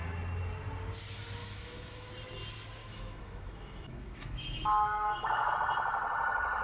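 City street traffic: an engine rumbling past, and a hiss from about one to three seconds in, like a heavy vehicle's air brakes. Near the end, a vehicle horn gives a short beep and then a long, rapidly pulsing blast, the loudest sound.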